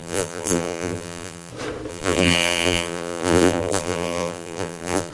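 Saab 9000 fiberboard rear deck panel being handled and pushed into place: scattered light knocks and clicks, with a short rushing scrape about halfway through.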